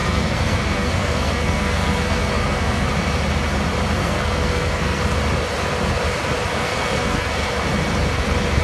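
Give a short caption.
Powerscreen Trakpactor 320SR closed-circuit tracked impact crusher running under load, crushing asphalt millings. A steady, heavy machine drone: a low rumble with a constant high whine over it.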